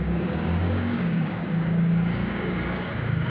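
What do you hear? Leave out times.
A motor vehicle's engine running: a low, steady hum under a wash of noise, its pitch shifting slightly now and then.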